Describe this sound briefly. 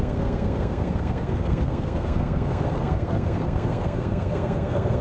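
Go-kart's small engine running under throttle, heard from the driver's seat over a steady rushing noise.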